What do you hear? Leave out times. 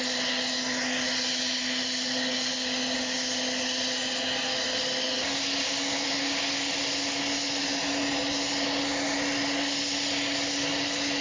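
AH-64D Apache helicopter's twin turboshaft engines running on the ground with the rotors turning.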